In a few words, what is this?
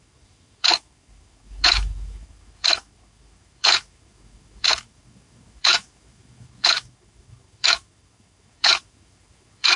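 wall clock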